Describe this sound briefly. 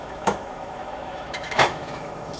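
Chicken nuggets frying in the hot oil of an electric deep fryer: a steady bubbling sizzle. A few sharp clicks come through it.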